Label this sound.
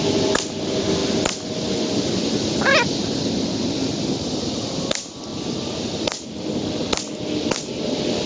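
rifle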